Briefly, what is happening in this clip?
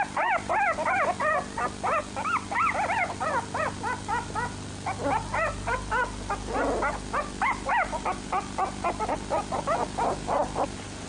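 Several young puppies whimpering and squealing in quick, overlapping high calls, each one rising and falling in pitch.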